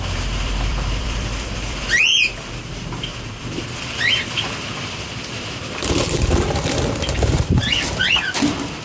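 Budgerigars chirping: a few short, quick chirps, the loudest about two and a half seconds in and a small cluster near the end. In the second half a stretch of rustling and dull knocks runs under them.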